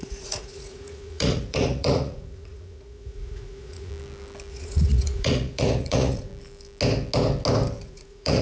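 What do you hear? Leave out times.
A steel hammer tapping lightly on the back of an old flat-blade screwdriver held in pliers, chiselling a hole into a plastered brick wall.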